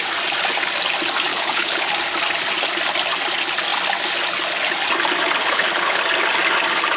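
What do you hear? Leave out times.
Small forest stream running and splashing over rocks into a pool, a steady rushing sound.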